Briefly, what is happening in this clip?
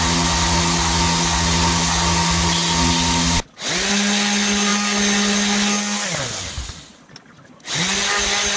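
Bench belt sander running steadily with a wooden mallet head held against the belt.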